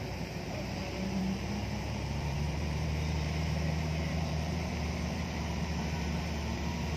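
Diesel engine of a heavy truck pulling a loaded multi-axle transport trailer, running steadily under load. It grows louder about two seconds in.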